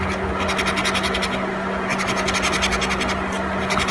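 A coin scraping the coating off a scratch-off lottery ticket in quick, rhythmic strokes, faint, over a steady low hum.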